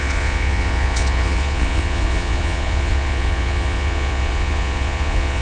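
Steady low hum with a hiss over it, and one faint click about a second in.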